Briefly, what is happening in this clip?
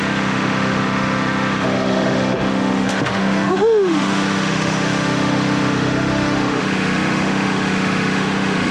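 The Norwood HD38 bandsaw mill's engine running steadily.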